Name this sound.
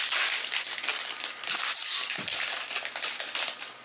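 booster pack wrapper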